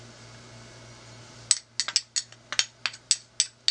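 A metal spoon tapping against the rim of a glass bowl, about a dozen quick, sharp clinks starting a little under two seconds in, knocking salt off into flour. A steady low hum runs underneath.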